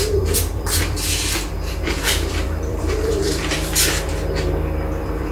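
Chewing a crunchy raw vegetable salad of cucumber, tomato and onion close to the microphone, with irregular crunches over a steady low hum.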